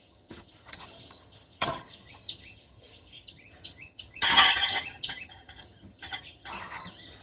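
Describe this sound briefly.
Small birds chirping in short repeated calls, with a few knocks and rustles of steel bowls and a pan being handled.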